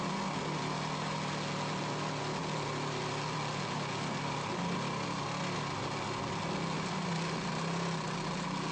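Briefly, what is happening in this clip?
Cordless drill boring a hole through an aluminum dash panel, its motor running steadily under load as the bit cuts the metal.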